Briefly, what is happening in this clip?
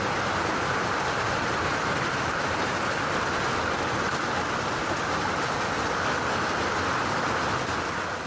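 Hailstorm.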